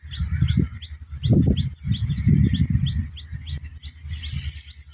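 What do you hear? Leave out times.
Black francolin calling.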